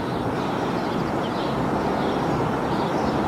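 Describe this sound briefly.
InterCity 125 (HST) approaching, its Class 43 power car's diesel engine and wheel noise a steady rumble that grows slowly louder as the train nears.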